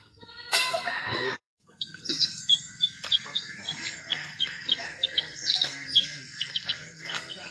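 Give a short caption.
Domestic chickens: chicks peeping in many short, rapidly repeated high chirps, mixed with hens clucking.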